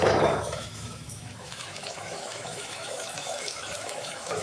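Shallots and garlic frying in oil in a clay pot, a steady sizzle, with a wooden spatula stirring them through the first second.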